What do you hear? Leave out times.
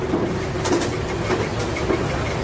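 MAN1 diesel railcar running on meter-gauge track, its engine and wheel-on-rail clatter steady, heard from the driver's cab.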